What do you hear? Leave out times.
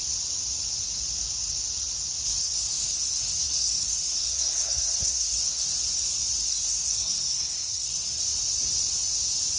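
A dense, steady, high-pitched chorus of summer cicadas, with a low rumble underneath.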